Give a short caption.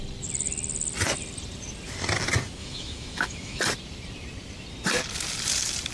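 Woodland ambience with sparse sharp snaps and clicks and a few high bird chirps.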